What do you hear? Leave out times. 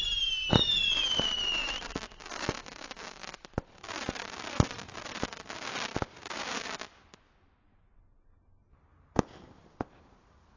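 Consumer firework barrage firing. Several whistling shots fall in pitch among sharp bangs.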